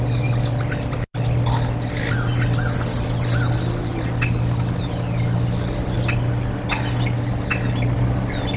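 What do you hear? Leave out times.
Wild birds chirping and calling here and there over a steady low hum.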